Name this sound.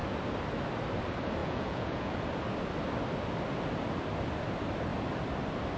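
river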